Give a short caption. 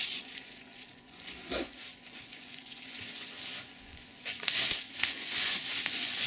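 Plastic packaging and bubble wrap crinkling and rustling while vacuum cleaner parts are unpacked and handled, with scattered clicks and knocks of plastic parts.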